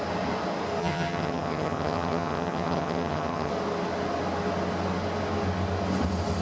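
Rome Metro Line C driverless train heard from inside the car as it accelerates away from a station: steady rail running noise with a low hum, growing a little louder.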